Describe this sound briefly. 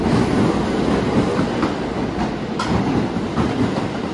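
R46 subway train pulling out of the station.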